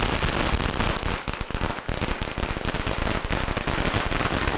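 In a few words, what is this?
firecrackers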